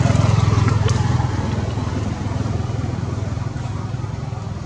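An engine running steadily with a low hum, a little louder in the first second or so and then easing slightly.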